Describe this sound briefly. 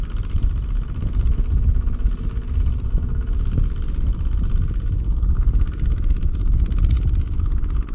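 Kubota ZT140 single-cylinder diesel on a two-wheel walking tractor running loudly and steadily while the tractor is worked to pull free of mud.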